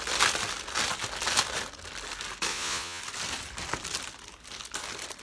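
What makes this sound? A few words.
plastic wrapping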